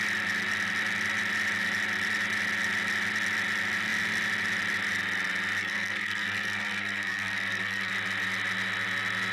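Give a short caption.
Electric motors and spinning propellers of a multirotor drone in flight, heard from the camera mounted on the drone: a loud, steady buzzing whine made of several held tones.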